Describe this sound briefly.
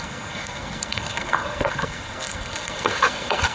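A kitchen knife scraping scales off a whole fish on a wooden cutting board, with about half a dozen short, sharp knocks of the blade against the board.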